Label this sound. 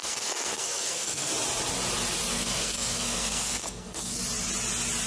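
adhesive spray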